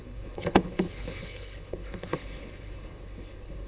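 Computer mouse and keyboard clicks: about five sharp clicks in two clusters, the loudest under a second in and another pair at about two seconds in, with a brief hiss just after the first cluster. A steady low electrical hum runs underneath.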